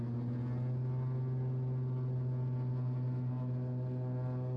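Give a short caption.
Cessna 402's twin piston engines at takeoff power, heard from inside the cockpit: a steady, deep drone with a stack of overtones.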